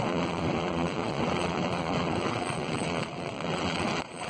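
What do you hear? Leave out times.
Storm wind and rain beating on a tent, heard from inside the tent: a loud, dense, steady rush.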